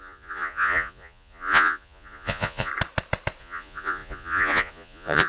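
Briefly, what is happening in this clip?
Stock-class pump paintball markers firing on 12-gram CO2.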